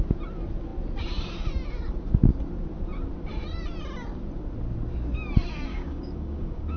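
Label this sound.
cat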